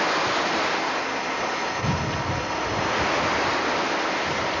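Steady rush of wind and sea noise, with low buffeting of wind on the microphone about two seconds in.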